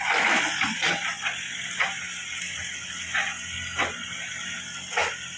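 Diesel engines of a crawler bulldozer and a tracked excavator running steadily, with about six sharp knocks or clanks at irregular intervals, the loudest just after the start and about four and a half seconds in.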